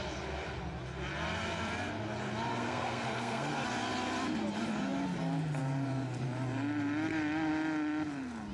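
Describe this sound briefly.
Off-road racing buggy's engine revving up and down over and over as it is driven round a dirt track.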